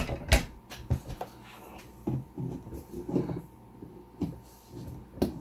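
A metal lock cylinder being handled: a series of sharp clicks and knocks, loudest in the first second, with softer rattling and rubbing in between.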